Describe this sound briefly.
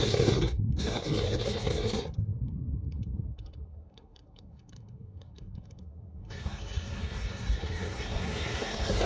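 Toy remote-control car's electric drive and wheels churning and crunching over loose gravel.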